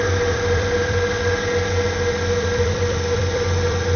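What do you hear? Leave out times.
CNC wood lathe running: a steady whine over a low motor hum, with the noise of the knife cutting into the spinning newel blank.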